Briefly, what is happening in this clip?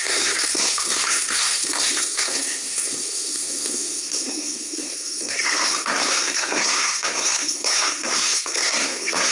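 A wooden spatula stirring and scraping chana dal, urad dal and dried red chillies as they roast in a little oil in a non-stick kadai: quick rattling scrapes over a faint sizzle.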